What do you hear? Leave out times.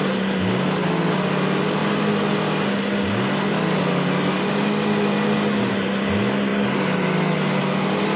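Heavy bus engine running hard under load as the bus tries to drive out of deep mud, a steady drone whose pitch dips briefly and climbs back again several times.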